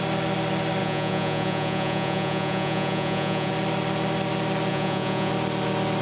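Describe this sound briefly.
DJI Phantom 2 quadcopter's electric motors and propellers whining steadily, heard close up through the GoPro carried on the drone.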